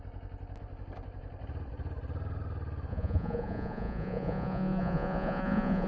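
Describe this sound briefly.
Kawasaki Z400's parallel-twin engine heard from the rider's seat, giving a deep growl as it revs up through the gears several times and drops back at each shift, with a steady rush of wind.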